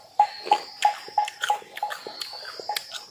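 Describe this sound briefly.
Close chewing and crunching of crisp, sour green oleaster fruit.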